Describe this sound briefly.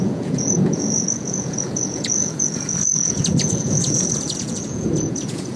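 Hummingbirds flying around a feeder.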